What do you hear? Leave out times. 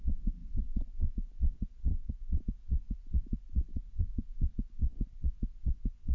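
A human heart beating fast, a quick even run of low thuds as the heart valves open and close.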